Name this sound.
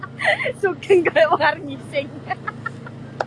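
voice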